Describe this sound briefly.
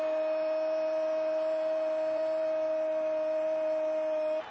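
A football commentator's goal call.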